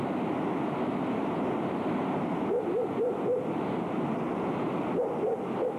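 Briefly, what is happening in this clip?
The Malom stream in flash flood, a fast, muddy torrent rushing steadily over its bed after four days of rain and a breached dam wall upstream.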